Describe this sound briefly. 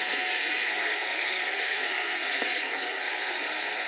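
Sustained applause from a large standing audience, an even clapping that does not let up, heard through a screen's speaker.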